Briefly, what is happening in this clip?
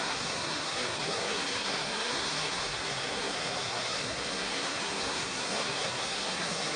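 Steady, loud rush of pumped water from an indoor sheet-wave surf simulator, a thin sheet of water pouring up and over the padded wave ramp.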